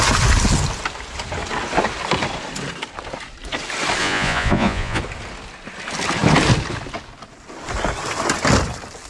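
Dry grass and brush rustling and crunching, with scrapes and sharp knocks as layered corrugated metal roofing sheets are lifted and handled with a snake hook; footsteps through the dry vegetation near the end.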